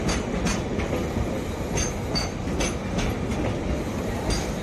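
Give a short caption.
Freight train wagons rolling past, wheels clacking steadily over the rail joints.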